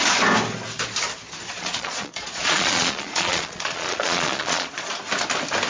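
Charcoal bags, a plastic briquette bag and a paper sack, rustling and crinkling as they are handled and lifted, in dense irregular crackles, with a short low hum about half a second in.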